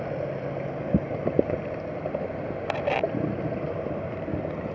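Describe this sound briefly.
Underwater sound at a submerged camera.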